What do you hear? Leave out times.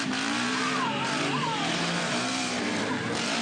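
Side-by-side off-road buggy's engine revving hard as it churns through deep mud, its pitch rising and falling again and again.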